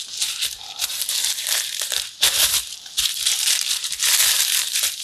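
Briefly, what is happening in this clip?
Parts being washed by hand in a tub of soapy water: irregular crinkling of a plastic wrapping and rubbing of wet rubber gloves, with a single low knock.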